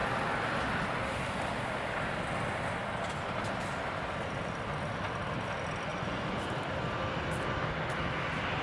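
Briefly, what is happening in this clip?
Airbus A320-family airliner's twin jet engines running with a steady whine and rumble as it lines up on the runway.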